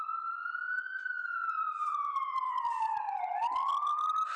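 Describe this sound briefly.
Emergency vehicle siren in a loud wail.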